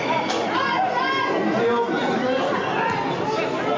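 Several voices overlapping at a football match, players and spectators calling out and chattering with no clear words.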